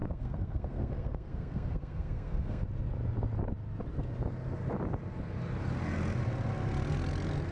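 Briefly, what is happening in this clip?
Dune buggy engine running while driving, heard from on board, its note rising and falling with the throttle.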